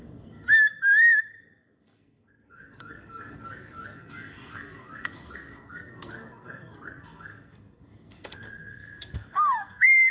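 Masked laughingthrush calling: two loud whistled notes near the start, then a run of quieter whistled notes repeated about three times a second, and a loud cluster of whistles near the end.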